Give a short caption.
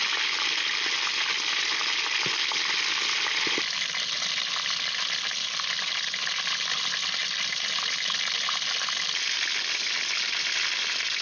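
Stingray deep-frying in hot oil.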